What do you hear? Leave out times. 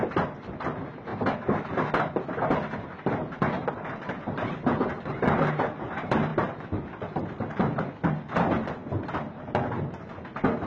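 Large hailstones pelting down in a loud, dense, irregular clatter of hard knocks and thuds with no letup.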